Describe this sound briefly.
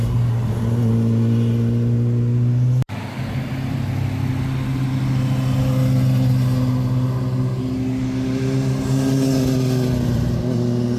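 Sport motorcycle engines passing through a bend, their pitch rising and falling as they accelerate.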